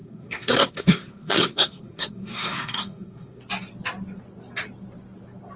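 A man's stifled, breathy laughter in short gasping bursts, trailing off into small clicks and breaths, over a faint steady hum.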